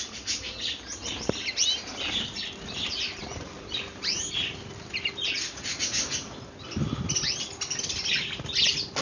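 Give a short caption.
A cage full of canaries, red mosaic birds among them, fluttering their wings and flapping about the perches while many of them chirp and twitter at once, with a faint steady hum underneath.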